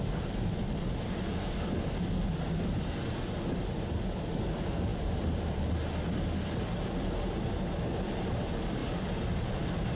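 Steady, loud roar of heavy wind-driven rain and storm wind beating on a moving car, heard from inside the cabin, with the car's road noise underneath.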